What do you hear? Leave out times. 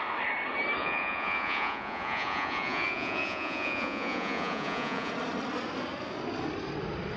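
F-35A's F135 turbofan jet engine as the fighter flies low past with its landing gear down on approach.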